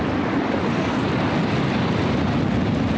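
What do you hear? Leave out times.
Stormy sea: heavy surf and wind making a loud, continuous rushing noise over a low, steady drone.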